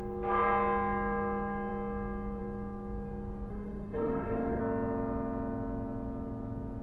2 DPA 4060 recording the Midnight bells of the Munster Ulm
Ulm, Germany, December 2014